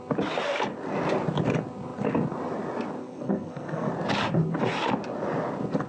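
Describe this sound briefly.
Rovin Ecospin hand-cranked washing machine being cranked through its rinse.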